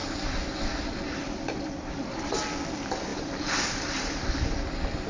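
Steady rush of a gas burner under a steel wok with chili sauce sizzling as a metal ladle stirs it, a few light clicks and scrapes of the ladle against the wok.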